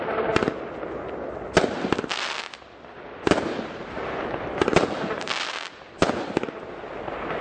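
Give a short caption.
Aerial fireworks launching and bursting: many sharp bangs, often coming in quick clusters, over a continuous noise of the display.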